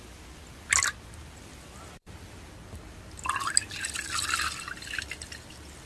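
Makgeolli, milky rice wine, pouring into an earthenware cup and splashing: a short splash about half a second in, then a longer spell of splashing and dripping from about three and a half to five and a half seconds in.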